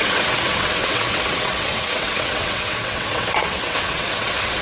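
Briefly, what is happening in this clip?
Raw ground beef sizzling as it is tipped into a hot pot of frying spice paste: a steady frying hiss.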